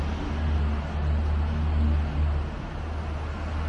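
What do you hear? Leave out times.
City road traffic: a steady low rumble of passing vehicles.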